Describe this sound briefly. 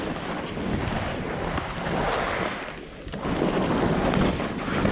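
Wind rushing over an action camera's microphone during a downhill ski run, mixed with skis scraping and hissing over packed snow and moguls. The rush swells and fades with the skier's speed and turns.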